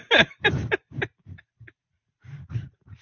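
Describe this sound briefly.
Laughter.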